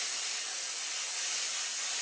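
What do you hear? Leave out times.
Hand plasma cutter cutting sheet steel: a loud, steady hiss of the arc and air jet.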